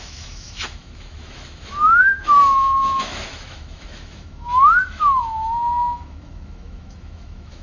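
Whistling, twice: each whistle rises quickly in pitch, then falls to a held note.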